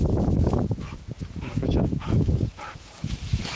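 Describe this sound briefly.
Rustling and crackling of dry grass and brush as a Bernese mountain dog puppy pushes through the undergrowth close by, with heavy rumbling noise on the microphone.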